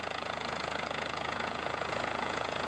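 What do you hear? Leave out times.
Case cross-motor tractor's four-cylinder engine running steadily under belt load, driving a threshing machine, with the thresher's running noise mixed in. The sound holds even throughout.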